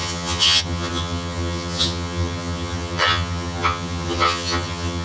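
Small candy package being handled: a short crinkle at the start, then a few scattered sharp clicks, the loudest about halfway through.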